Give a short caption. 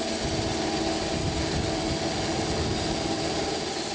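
Band sawmill running with its blade cutting through a thick pear log, a steady hissing whine with no break.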